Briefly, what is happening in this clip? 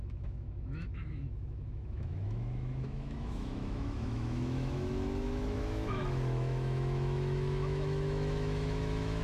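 Mercury Marauder's V8 heard from inside the cabin at full throttle.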